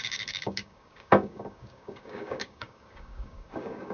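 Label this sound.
screwdriver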